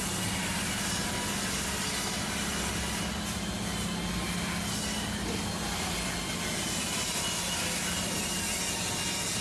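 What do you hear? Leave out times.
Hand tool working on the steel frame of a truck's cargo bed.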